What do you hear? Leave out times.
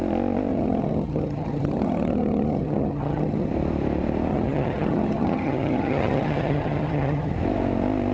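Dirt bike engine ridden along a trail, its revs rising and falling over and over as the rider works the throttle and gears.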